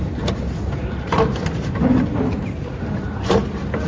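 Scattered sharp clicks and knocks from hands and tools working among the plastic pipes, clips and hoses of a car's engine bay, about four in a few seconds.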